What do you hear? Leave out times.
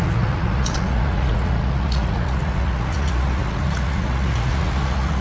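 Steady low rumbling background noise with a few faint clicks scattered through it.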